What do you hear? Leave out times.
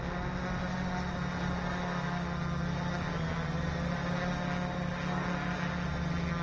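Multicopter's electric motors and propellers running, heard from a camera mounted on the craft itself.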